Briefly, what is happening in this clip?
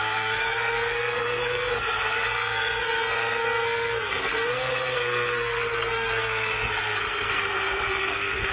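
Sport-bike engine at racing revs heard from on board, over the rush of wind.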